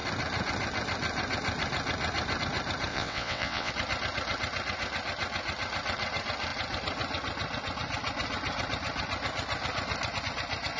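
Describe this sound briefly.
Small electric motor in a homemade toy tractor running its mock engine, a fast steady rattle.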